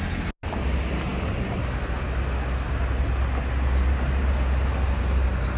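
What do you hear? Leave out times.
Steady city street traffic noise.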